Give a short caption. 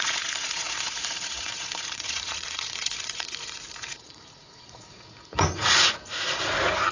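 Water pouring and splashing in several spells.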